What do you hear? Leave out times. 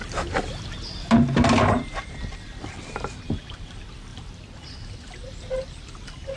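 Water pouring and running steadily, with scattered sharp knocks.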